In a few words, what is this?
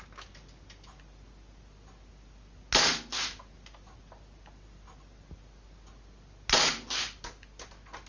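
airsoft pistol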